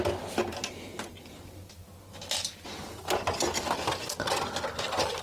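Scattered light clicks and knocks of a Commodore 64's plastic case and keyboard being handled and turned over on a bench. The clicks come thicker from about halfway through.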